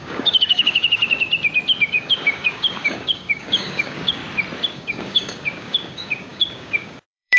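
A bird calling: a long series of short chirps, quick at first, then slowing and dropping in pitch. Near the end the sound cuts out, apart from a brief tone.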